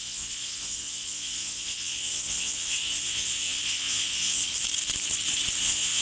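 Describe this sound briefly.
Submerged arc welding on steel plate.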